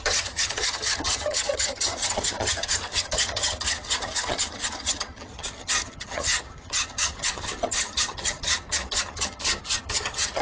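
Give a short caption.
Small hand socket ratchet clicking in quick runs as it is swung back and forth, backing out a bolt, with a few short pauses between runs.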